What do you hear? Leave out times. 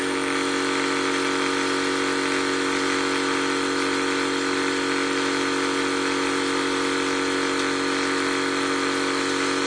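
Blue Zhongyan electric PCP high-pressure air compressor running steadily under load, an even motor and pump hum, while it fills a small air tank toward 4500 psi.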